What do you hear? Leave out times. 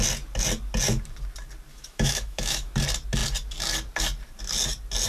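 Hand wire brush scrubbing a freshly silver-soldered copper boiler-stay fitting on a metal turntable, cleaning up the joint.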